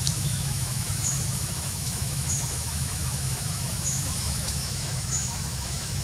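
Forest ambience: a steady low rumble with a faint, short high-pitched chirp repeating about every second and a half, four times, from a small animal calling in the trees.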